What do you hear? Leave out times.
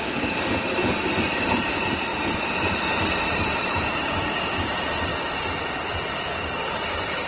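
České dráhy passenger coaches rolling over the station tracks as the train moves away, their wheels giving a steady high-pitched squeal over the rumble.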